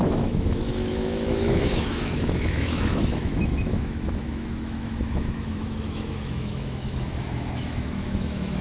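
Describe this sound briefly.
Road traffic on a divided highway: engines and tyres of passing vehicles, including a jeepney and a bus.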